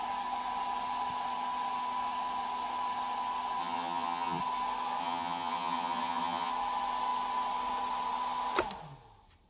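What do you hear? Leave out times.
A 2 kW hair dryer running steadily at full power, a rush of air with a steady whine, as it dries itself out after being submerged in water.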